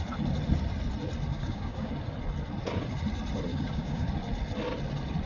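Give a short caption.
Pickup truck engines idling and running slowly while pulling boat trailers, heard as a low rumble with a few faint knocks.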